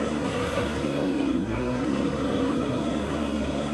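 Suzuki DR-Z400E single-cylinder four-stroke dirt bike engine running at a steady pace while riding. The revs dip briefly and pick back up about one and a half seconds in.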